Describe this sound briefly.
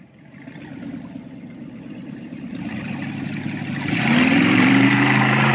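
Baja H2X speedboat's engine idling low.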